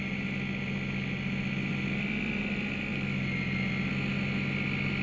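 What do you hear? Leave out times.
Snow Joe corded electric snow thrower running, with a steady motor whine and hum as the auger throws snow.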